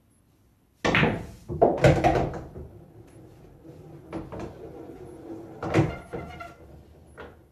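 Pool shot: a cue tip strikes the cue ball about half a second in, then the balls knock together and against the table in a series of sharp clacks and thuds. There is another loud knock about five and a half seconds in, with fainter ones after it.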